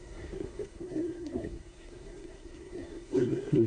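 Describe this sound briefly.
Muffled underwater sound picked up by a submerged camera.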